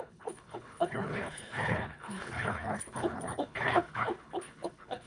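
An Alaskan malamute and a Blue Bay Shepherd play-wrestling and vocalising: a quick run of short, pitched dog calls, a few each second, dying down in the last second.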